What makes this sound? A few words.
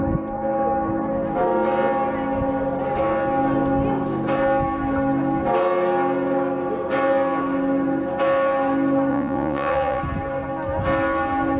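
church bell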